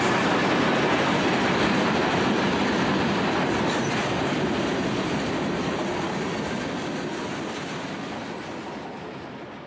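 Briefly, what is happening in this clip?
Freight train's covered hoppers and tank cars rolling past, steel wheels running on the rails in a loud, steady rumble.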